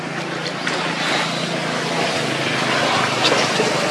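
A steady low motor-like hum under a broad hiss of background noise, with a few faint short clicks.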